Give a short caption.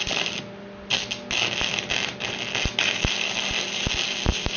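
Stick (arc) welder on steel: the electrode is struck several times with short crackling starts.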